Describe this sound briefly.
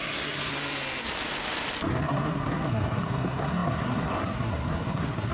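A dirt bike engine running, its pitch dropping a little.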